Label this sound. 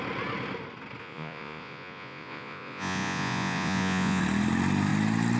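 tractor engine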